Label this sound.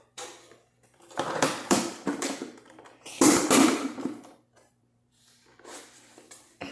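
packaging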